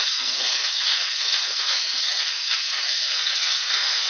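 Hand-pulled manual chain hoists clicking steadily as they ratchet, their chains rattling, while lifting a heavy engine block.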